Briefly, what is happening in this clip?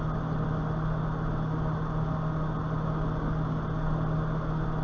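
Steady low electrical hum with a constant hiss: unchanging background noise.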